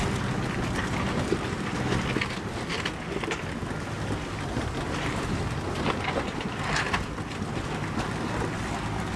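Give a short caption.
Off-road vehicle heard from inside the cab as it drives over a rocky, wet gravel riverbed: the engine runs steadily under load while the tyres crunch and rattle over loose stones, with a few sharper knocks from rocks.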